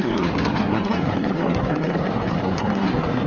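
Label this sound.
car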